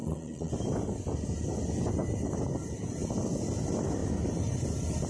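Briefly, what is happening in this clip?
Running noise of a passenger express train heard from an open coach doorway: a steady rumble of wheels on rail mixed with wind rush.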